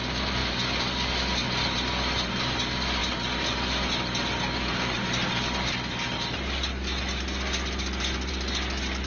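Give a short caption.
A 30-horsepower tractor's engine running steadily under load while driving a New Holland small square baler through the PTO in the field.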